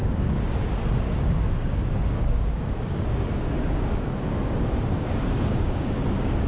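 Steady rush of ocean surf, with wind buffeting the microphone in a heavy low rumble.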